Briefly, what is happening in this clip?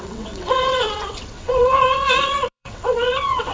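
Newborn baby crying in about six short wails one after another.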